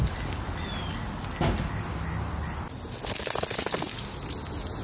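Insects trilling steadily in the background, with a single click under two seconds in and a loud rattle of rapid clicks lasting about a second, starting about three seconds in.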